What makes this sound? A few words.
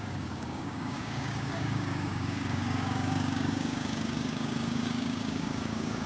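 vehicle engine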